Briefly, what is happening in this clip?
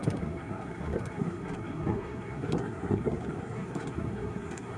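Electric Jeep kit car driving slowly off-road: wind noise on the microphone and tyres on gravel, with scattered knocks over bumps.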